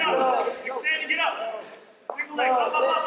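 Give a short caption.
Speech only: a man's voice shouting.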